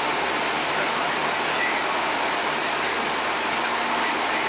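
Steady, loud engine, propeller and wind noise of a small high-wing airplane in flight, heard from inside the cabin.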